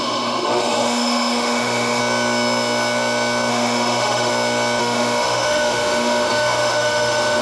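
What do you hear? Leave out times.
Bosch Compact Kitchen Machine stand mixer's motor whining steadily as it beats flour into chocolate cake batter.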